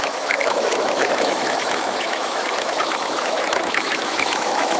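Wulai trolley train running along its narrow-gauge track, recorded at six times speed: a steady rushing hiss dotted with rapid clicks of the wheels on the rails.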